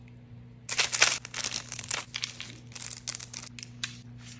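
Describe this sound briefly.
Plastic packaging of an instant cup noodle crinkling and tearing in irregular bursts as it is opened and handled, over a faint steady low hum.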